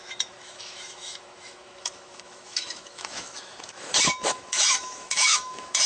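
A hand file rasps across the saw-cut end of 1-inch square metal tubing clamped in a bench vise, deburring its rough edges. It makes four strokes about two-thirds of a second apart in the second half, after a few light clicks.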